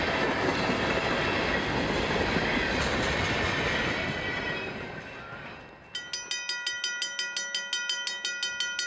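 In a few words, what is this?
train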